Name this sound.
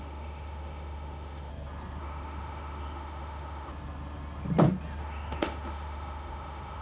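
bowling machine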